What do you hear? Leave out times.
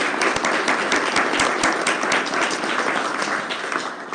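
Audience applauding.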